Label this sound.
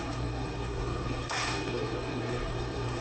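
metal parts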